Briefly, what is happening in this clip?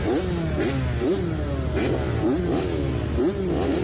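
Dirt bike engine running steadily.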